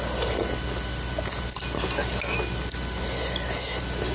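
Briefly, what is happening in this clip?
Close-up eating sounds: a metal spoon clinking against a ceramic soup bowl and plate, with chewing throughout.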